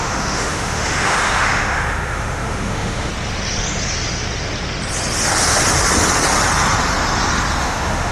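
Sea waves washing onto the shore twice, each one swelling and fading, the second louder and hissier. Under them runs a steady low rumble of wind on the microphone.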